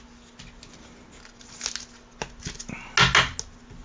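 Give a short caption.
Trading cards being flipped through by hand: light scrapes and clicks of card stock sliding.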